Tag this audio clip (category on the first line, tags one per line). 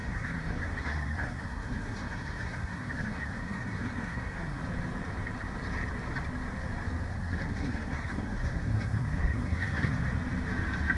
Soundscapes > Nature
artistic-intervention
raspberry-pi
phenological-recording
weather-data
nature
field-recording
sound-installation
natural-soundscape
Dendrophone
alice-holt-forest
modified-soundscape
data-to-sound
soundscape